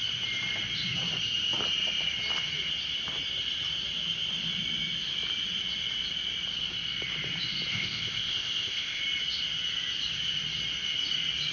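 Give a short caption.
A chorus of insects buzzing steadily at a high pitch.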